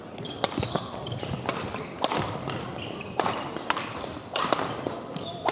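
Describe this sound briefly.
Badminton rally.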